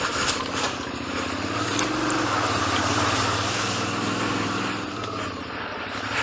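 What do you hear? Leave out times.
Suzuki V-Strom 650's V-twin engine running at low revs as the bike pulls through mud and water.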